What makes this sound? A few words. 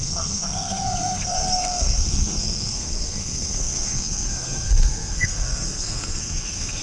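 chicken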